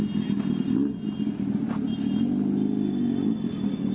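Sport motorcycle engine running as the bike pulls away, its pitch rising and falling with the throttle, cut off suddenly near the end.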